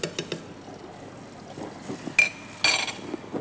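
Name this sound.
spoon and pan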